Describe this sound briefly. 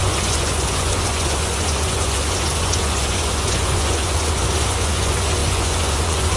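Steady rain falling, an even patter with no breaks, over a constant low hum.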